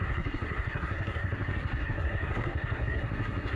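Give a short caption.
Honda CRF250 Rally's single-cylinder four-stroke engine being ridden slowly over a rocky dirt trail, its note rising and falling with the throttle, with rattles from the bike.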